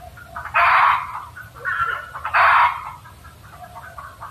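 Red junglefowl cackling: two loud, harsh cackles about a second and a half apart, with softer clucking calls between them.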